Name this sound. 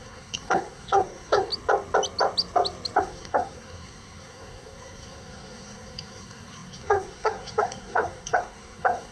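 hen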